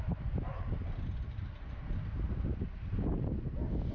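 Wind buffeting the microphone of a bike-mounted action camera while cycling: a steady low rumble that swells about three seconds in.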